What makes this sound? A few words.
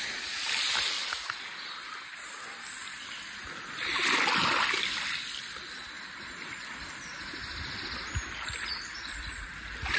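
waves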